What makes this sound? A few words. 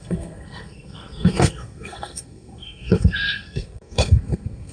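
model car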